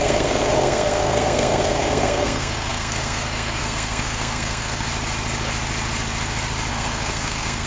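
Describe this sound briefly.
Engine of a portable band sawmill running.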